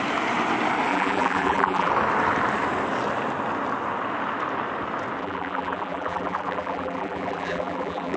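Road traffic: the tyre noise of passing cars on the road alongside, swelling about one and a half seconds in and easing off slowly.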